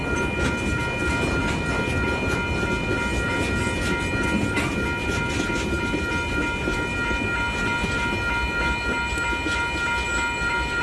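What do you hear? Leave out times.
Freight train of container wagons rolling past at close range: steady rumble and rapid wheel clatter over rail joints, under a steady high-pitched whine.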